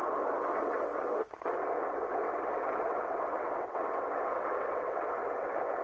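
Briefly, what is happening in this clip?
Steady, thin hiss-like noise with no clear pitch, like the background of an old recording.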